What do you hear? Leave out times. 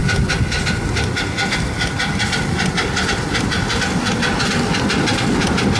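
A 7.5-inch gauge live steam locomotive and its train running on a riding track.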